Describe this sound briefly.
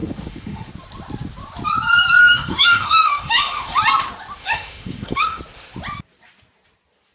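A litter of Bernese Mountain Dog puppies yipping and whimpering.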